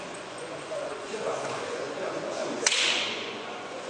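A single sharp smack about three quarters of the way through, trailing off in a short hiss, over low murmuring voices in a large hall.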